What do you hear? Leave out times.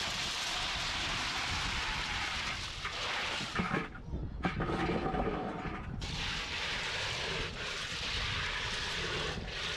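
Ice cubes poured from a bucket and packed into a bluefin tuna's body cavity to chill the meat: a long rushing, rattling noise with a few short breaks.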